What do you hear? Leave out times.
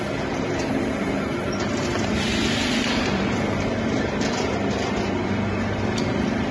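Steady mechanical hum of slaughter-line machinery running in a large hall, with a few sharp metallic knocks.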